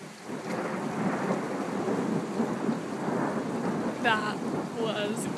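Thunder rumbling during a thunderstorm, swelling in about half a second in and rolling on steadily, with rain falling.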